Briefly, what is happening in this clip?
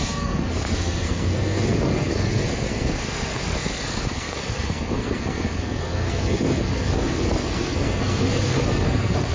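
Wind buffeting an action camera's microphone over the rush of water and spray along a racing catamaran's hulls, a steady dense noise with many small crackles.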